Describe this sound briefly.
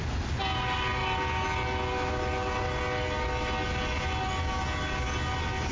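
Freight train's tank cars and gondolas rolling past with a steady rumble and wheel clatter. A diesel locomotive horn sounds two long blasts over it.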